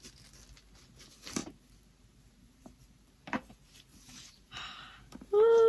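A satin ribbon being untied and slid off a cardboard gift box: faint, soft rustles and a few light taps. Near the end comes a brief hummed note from a woman's voice, the loudest sound.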